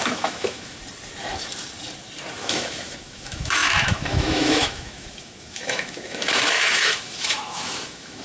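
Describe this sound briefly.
African elephant breaking off branches and chewing them.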